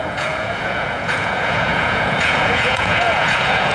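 A softball bat striking the ball once, a single sharp crack about three seconds in, over steady background crowd noise.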